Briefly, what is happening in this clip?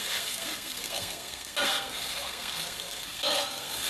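Water spinach sizzling as it is stir-fried in a steel wok, with five sharp, ringing clangs of the metal spatula striking the wok.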